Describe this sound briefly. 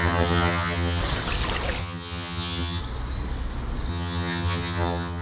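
A small hooked ghost carp splashing and thrashing at the water surface as it is played in on the pole.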